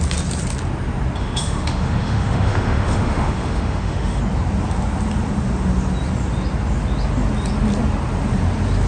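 Steady low background rumble with a few faint, short high chirps scattered through it.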